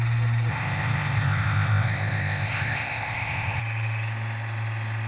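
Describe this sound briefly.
Ikarus ECO 7 electric model helicopter running on the ground.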